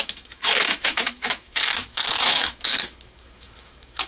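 Duct tape being pulled off the roll and pressed along the edge of a stack of glass panes: several short rips with crackly clicks between them, the longest a little past halfway.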